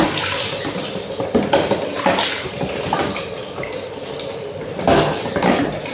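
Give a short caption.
Water running from a tap into a sink, with a few knocks and clatters.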